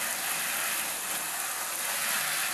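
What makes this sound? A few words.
water spray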